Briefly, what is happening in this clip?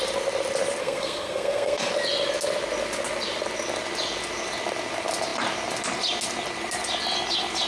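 Small birds chirping and chickens clucking, with many short sharp chirps.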